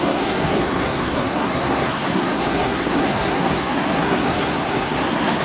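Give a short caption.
Pond water draining through a freshly dug earth ditch, a fast, steady rush of muddy water.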